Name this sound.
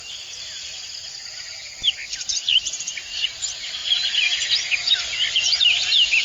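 birds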